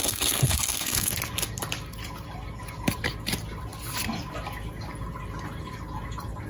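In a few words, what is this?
foil wrapper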